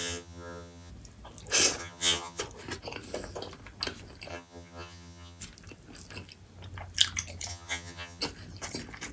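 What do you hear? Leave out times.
Close-miked chewing and mouth sounds of someone eating rice and beef rendang by hand.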